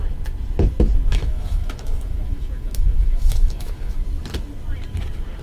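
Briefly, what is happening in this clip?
Light clicks and taps of trading cards and plastic card holders being handled on a table.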